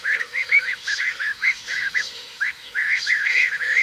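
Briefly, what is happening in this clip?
A group of European bee-eaters calling: many short, repeated notes overlapping one another.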